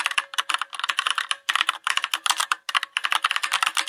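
Rapid, irregular light clicking and tapping, like typing on a keyboard, in quick clustered runs.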